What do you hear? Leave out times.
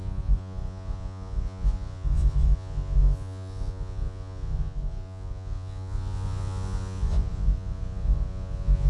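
Toyota Land Cruiser 80's engine running at low revs as the truck crawls off-road, a steady low drone that rises and falls a little.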